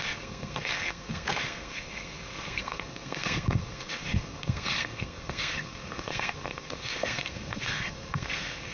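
A brush stroked repeatedly through a cat's short coat: faint, soft brushing swishes about every half second, with a sharp click about one and a half seconds in and a dull thump near four seconds.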